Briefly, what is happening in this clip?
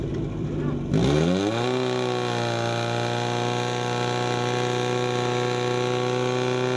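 Portable fire pump's small petrol engine idling.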